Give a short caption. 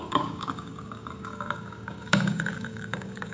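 Thick milkshake poured from a blender jar into a glass tumbler.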